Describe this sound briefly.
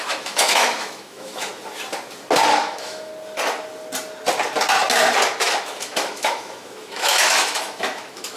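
Plastic clicks and clacks of a Nerf blaster being handled and its clip magazine loaded, with scattered knocks at uneven intervals.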